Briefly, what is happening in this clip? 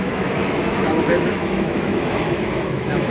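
A steady, loud rumble of engine noise that holds level throughout.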